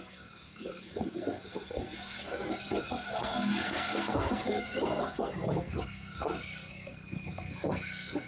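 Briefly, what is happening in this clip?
Road and traffic noise heard from a vehicle moving along a wet street: engine noise, a hiss, and dense crackling rattles.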